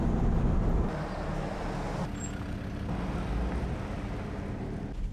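Four-wheel-drive vehicles driving on rough tracks: a steady engine drone under tyre and road noise, changing abruptly a few times.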